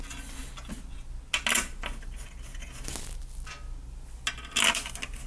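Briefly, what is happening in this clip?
Small metal clicks and taps of screws being handled and set loosely into the holes of a heat press's metal control housing: a few sharp clicks spaced well apart, with a soft rustle between them.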